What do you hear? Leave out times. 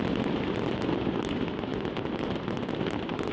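A fireworks display: a dense, continuous barrage of bangs and crackling from many shells bursting at once.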